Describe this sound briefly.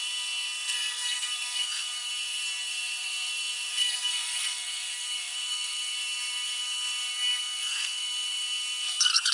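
Milling machine cutting metal with a 3/4 inch high-speed-steel end mill.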